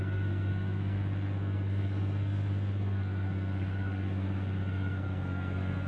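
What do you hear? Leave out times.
Massey Ferguson 6499 tractor's diesel engine working hard under load as it pulls a weight sledge.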